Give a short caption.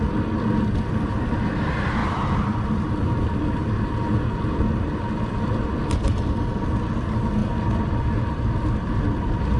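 Steady wind and road rumble picked up by a bicycle-mounted camera riding at about 25–29 km/h.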